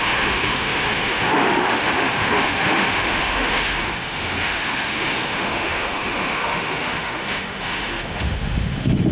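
Fire hose spraying a jet of water onto smouldering ash: a steady hiss, with wind buffeting the microphone near the end.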